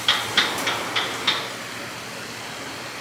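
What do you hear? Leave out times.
Wind noise on the microphone, steady and even.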